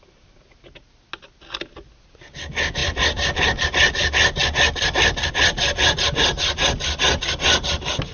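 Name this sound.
hacksaw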